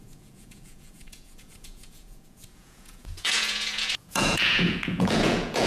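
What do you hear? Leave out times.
Pool cue and balls being handled at a pool table: light taps and knocks.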